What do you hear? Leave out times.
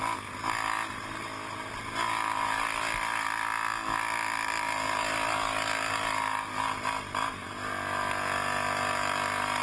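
ATV engine running hard under throttle at riding speed, heard close up from the quad itself, easing off briefly a few times before pulling again.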